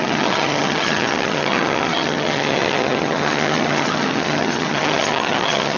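Empty steel gondola cars of a Ferromex freight train rolling past close by: a steady, loud rolling noise of wheels on the rails.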